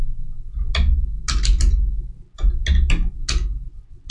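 Computer keyboard keystrokes: about a dozen sharp clicks in irregular small groups, typing a number into a field.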